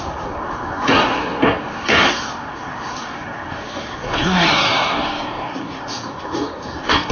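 A few sharp knocks and clicks of hard objects being handled, the two loudest about a second apart near the start and two softer ones near the end. Around the middle comes a short breathy noise with a low falling sound.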